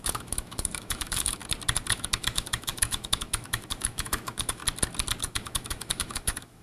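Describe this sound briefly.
Typing on a Leopold FC750R PD tenkeyless mechanical keyboard with Cherry MX Blue clicky switches and thick PBT keycaps.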